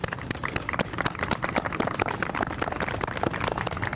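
Audience applauding: a steady run of many separate hand claps.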